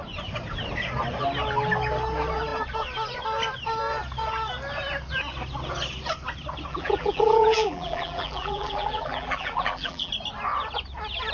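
A flock of domestic chickens clucking and calling while feeding, with many short calls, several drawn-out calls, and one loud call a little before seven and a half seconds in.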